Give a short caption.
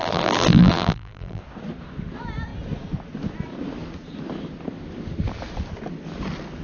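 A plastic sled sliding down a packed snow track.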